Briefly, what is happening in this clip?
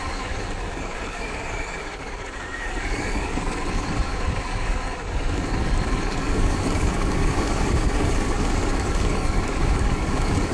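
The brushless electric motor and drivetrain of a Traxxas X-Maxx RC monster truck whine, rising in pitch several times as it accelerates, over rumble from the tyres and the body. In the later part the truck runs on gravel: a steady crunching hiss under a steadier whine.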